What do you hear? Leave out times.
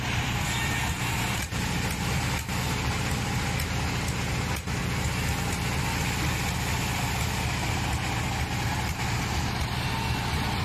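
Sawmill machinery engine running steadily: a low, even drone that does not rise or fall.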